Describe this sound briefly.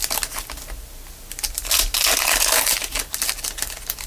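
Foil trading-card packs of 2017 Donruss Optic baseball being handled and torn open by hand: crinkling wrappers.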